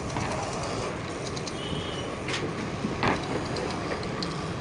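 Steady background noise, with two short clicks around the middle as metal wire lugs and pliers are handled at an electric motor's terminal block.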